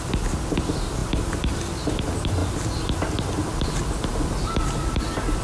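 Stylus tip tapping and clicking on a tablet's glass screen while handwriting: a string of light, irregular clicks, a few a second.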